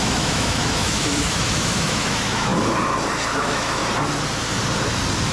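Pressure-washer wand spraying a jet of water onto a tractor's tyre and loader arms: a steady, even hiss.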